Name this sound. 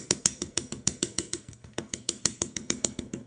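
ink pad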